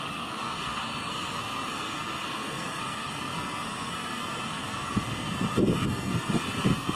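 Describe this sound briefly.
Steady static hiss from a ghost-box app on a smartphone.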